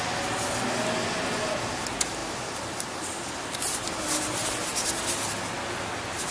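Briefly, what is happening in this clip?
Folded paper of a modular origami model handled and turned in the fingers.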